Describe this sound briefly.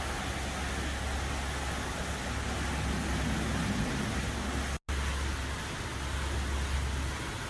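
Brush gantry truck wash working on a semi tractor-trailer.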